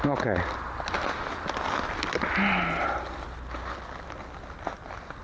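Footsteps through dry leaf litter on a forest floor, with twigs snapping underfoot as sharp irregular clicks, the sharpest about a second in, and a brief rustle of leaves around three seconds.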